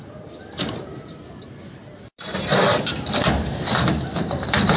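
One click, then a little over two seconds in, a run of loud, irregular clattering and knocking as PVC conduit is handled against steel rebar mesh.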